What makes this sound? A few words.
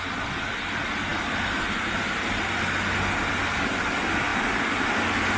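diesel train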